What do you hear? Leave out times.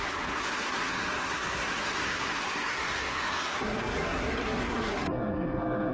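Boeing 777-300ER's GE90 jet engines running on a landing, heard through gusty wind buffeting the microphone.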